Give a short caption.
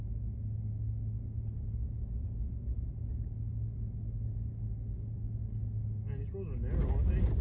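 Steady low road and engine drone inside a moving vehicle's cabin while driving.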